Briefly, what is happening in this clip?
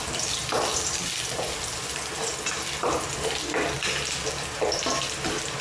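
Whole garlic cloves sizzling in hot oil in a nonstick wok, stirred with a slotted spatula that scrapes and taps against the pan.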